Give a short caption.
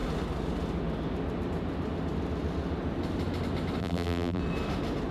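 Steady low rumble of a research vessel's engines and machinery, heard from inside the ship's mess room while at sea.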